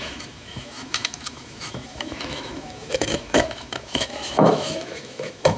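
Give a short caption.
A pipe cleaner being threaded through nail-punched holes in a painted tin can: its wire scrapes and rubs against the can's metal, with scattered clicks and a few sharp knocks as the can is handled.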